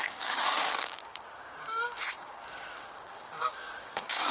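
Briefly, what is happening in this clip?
Geese honking, a few short calls, among several louder bursts of noisy crunching.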